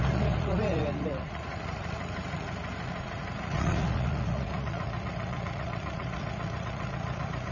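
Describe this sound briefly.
Mahindra tractor's diesel engine labouring as it pulls a loaded trolley through loose sand, its rumble rising and falling with the effort.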